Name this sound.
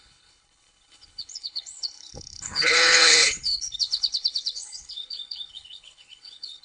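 sheep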